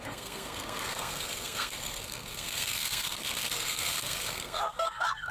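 Steady rush of wind and blowing dust against a car driving through a dust storm, heard from inside the car together with tyre noise, brightest about midway. Near the end, a few short wavering vocal cries break in.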